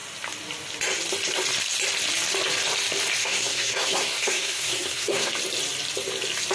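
A tadka of green chillies and curry leaves sizzling in hot oil in a steel kadhai, stirred with a steel ladle that scrapes and clinks against the pan over and over. The sizzle grows louder about half a second in.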